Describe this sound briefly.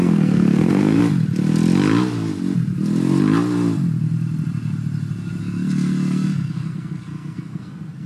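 2012 Kawasaki KX250F single-cylinder four-stroke motocross bike with an FMF 4.1 exhaust, revved up and down over and over while spinning its rear wheel in snow.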